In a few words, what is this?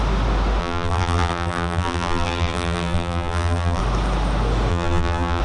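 table tennis ball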